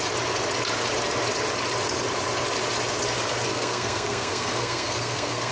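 Chopped tomatoes bubbling and sizzling in hot oil over fried onions, a steady frying sound with a low hum underneath.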